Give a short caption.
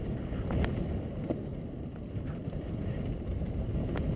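Mountain bike rolling over a rocky dirt singletrack, heard through the bike-mounted camera's microphone.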